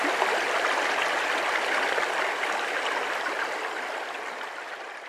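Shallow, rocky stream running over and around stones: a steady rush and babble of water that fades out toward the end.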